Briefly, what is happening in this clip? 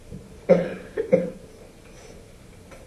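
A person coughing.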